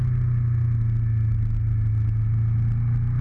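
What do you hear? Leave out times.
Aprilia Tuono 1000 R Factory's V-twin engine at racing speed, heard from the onboard camera.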